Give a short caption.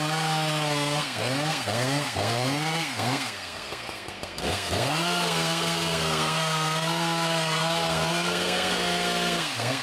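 Husqvarna 181 SE two-stroke chainsaw.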